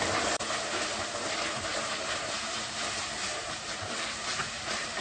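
Mutton mince with onion and ginger-garlic paste sizzling steadily as it fries in oil in a clay pot. A wooden spoon stirs and scrapes it.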